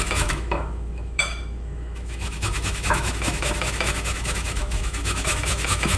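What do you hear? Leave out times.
Garlic cloves grated on a flat metal hand grater: fast, rasping strokes in long runs, broken by three short pauses.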